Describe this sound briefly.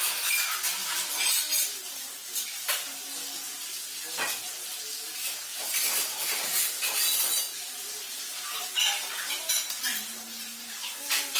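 Clatter and clink of dishes and cutlery, in many separate knocks.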